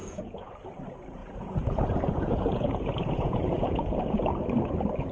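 Scuba breathing heard underwater: a short high hiss from the regulator at the start, then a rush of exhaled bubbles from about two seconds in.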